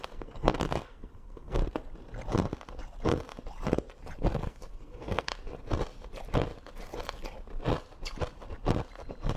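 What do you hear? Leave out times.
A person biting and chewing crushed ice.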